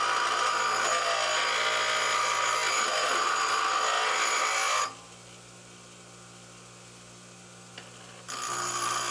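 Ryobi bench grinder wheel grinding the vanadium-coated end of a steel socket, a loud harsh grinding. A little over halfway through the socket is lifted off the wheel and only the grinder motor's quiet hum is left, then the grinding starts again near the end.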